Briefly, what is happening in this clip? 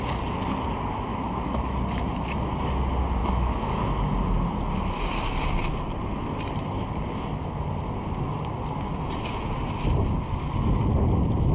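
Steady wind and road noise while riding an e-bike through city traffic, with a low rumble underneath.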